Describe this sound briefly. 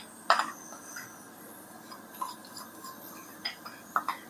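A metal spoon scraping and clinking against a bowl and pan as sticky jaggery is scraped out: a string of short, separate clinks and scrapes.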